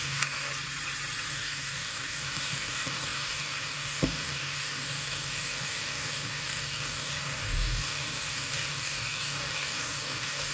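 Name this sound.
frying meat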